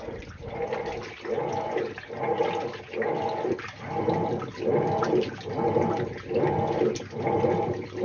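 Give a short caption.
Whirlpool Cabrio top-load washer agitating a deep-water load.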